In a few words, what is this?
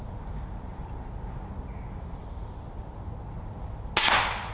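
air rifle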